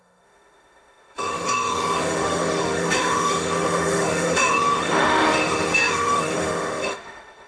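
Steam locomotive whistle sounding one long chord-like blast of about six seconds, starting about one and a half seconds in.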